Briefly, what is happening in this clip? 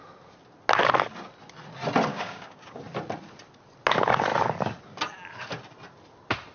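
Stones scraping and clattering against a metal wheelbarrow as they are handled, in several short bursts.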